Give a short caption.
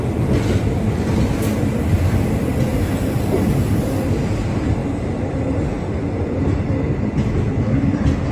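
Passenger train coaches rolling past, their wheels rumbling and clattering on the rails.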